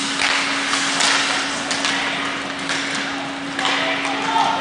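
A handful of irregular knocks and clatters, about five in all, over a steady hum.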